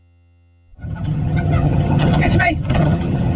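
Silence for about a second, then the steady low drone of a moving van's engine and road noise heard from inside the cab, with brief bits of voice.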